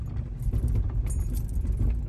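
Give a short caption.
Mazda BT-50 4x4 ute heard from inside the cabin as it drives over a rough, muddy track in two-wheel drive.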